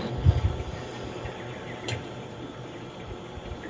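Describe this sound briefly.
Insects trilling steadily at a high pitch from the riverside forest.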